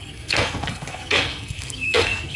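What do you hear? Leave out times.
A fishing net hauled in by hand over the side of a wooden boat: about six short splashes and knocks.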